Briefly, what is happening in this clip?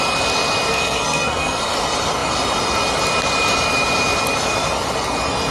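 DeWalt cordless leaf blower running at a steady speed, a constant rush of air with a faint high motor whine, blowing into the base of a wet brush fire to fan the coals.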